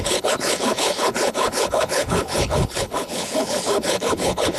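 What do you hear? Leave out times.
Tajima G-SAW 240 Japanese folding pull-saw cutting through a thick branch in quick, even strokes.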